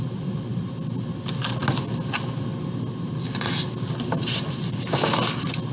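Pages of a large hardback picture book being handled and turned: a few faint light clicks and taps from about one and a half seconds in, then soft paper rustling about four to five and a half seconds in.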